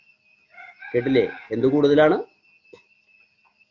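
A rooster crowing once, a call of about one and a half seconds in two parts, starting about a second in.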